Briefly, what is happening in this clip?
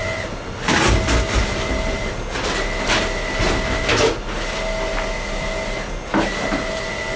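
A mini fridge door being opened and lifted off its hinges: several sharp knocks and clunks.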